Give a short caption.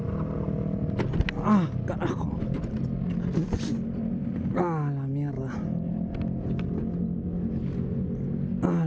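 Motorcycle engine heard from the rider's helmet camera, running at a steady cruise under a rush of wind.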